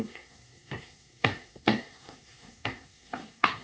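Metal spoon stirring thick, wet cottage cheese and gelatin mixture in a plastic bowl. The strokes are short and squelching, about two a second.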